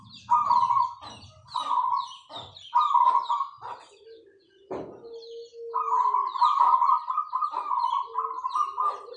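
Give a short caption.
Zebra doves (perkutut) cooing.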